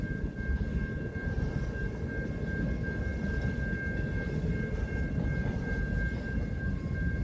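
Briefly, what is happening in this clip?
Freight train of autorack cars rolling steadily past: a constant low rumble of wheels on rail joints and cars, with a thin steady high ringing tone running above it.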